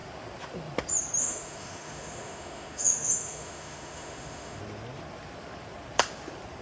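A bird calling twice, short high chirps about two seconds apart, over a steady outdoor hiss. Two sharp clicks, one just before the first call and a louder one near the end.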